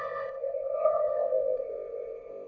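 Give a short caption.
A dog howls along with a recorder.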